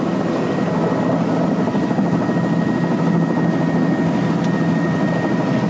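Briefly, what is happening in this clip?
Helicopter's turbine engine and rotor running steadily and loudly, heard from inside the cabin, with a faint high whine over the noise, as it comes in to a helipad.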